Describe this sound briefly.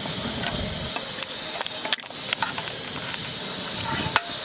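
Hot masala paste in a stainless steel pan sizzling with a steady hiss as water is stirred in. A slotted metal spoon clicks against the pan now and then.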